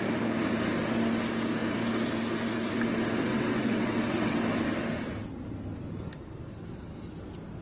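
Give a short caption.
Airbrush spraying paint onto a plastic model car body in short, repeated hissing bursts, over a steady motor hum.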